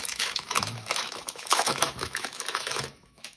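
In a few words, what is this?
booster pack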